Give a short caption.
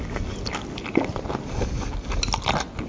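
Close-miked eating of noodle soup with chicken and snow fungus. Chewing runs throughout as many small clicks, broken by a few longer, louder bursts where noodles are slurped from spoon and chopsticks.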